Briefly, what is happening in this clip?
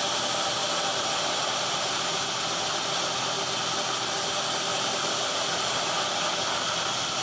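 CNC-converted Bridgeport milling machine running steadily, its spindle turning a half-inch three-flute carbide end mill at about 2,500 rpm in a hot-rolled steel plate: a constant whine and hiss with a few steady tones.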